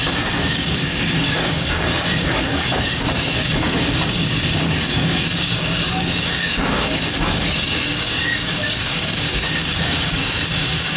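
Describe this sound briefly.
Steady hiss and running noise of a small steam locomotive hauling an open wagon along harbourside track, with a few faint clicks.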